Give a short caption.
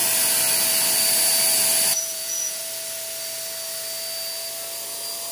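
A 600 W electric air pump runs with a steady high whine and a rush of air as it inflates an air mattress.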